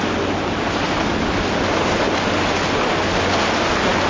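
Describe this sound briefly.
Yamaha outboard motors on center-console boats running at speed, a low engine drone over the steady rushing of wake and surf.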